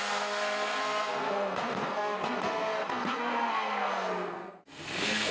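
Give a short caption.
Hill-climb race cars accelerating hard up the course, engines revving high and rising and falling through gear changes, with sharp exhaust backfire bangs. Several separate passes, each cut off suddenly.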